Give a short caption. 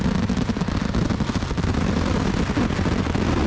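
Kerala festival fireworks (vedikkettu) going off in a dense, unbroken barrage, the explosions merging into one loud continuous rumble with no single bang standing out.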